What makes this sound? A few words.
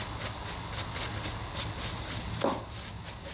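paintbrush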